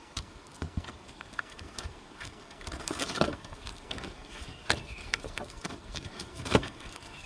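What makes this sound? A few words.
footsteps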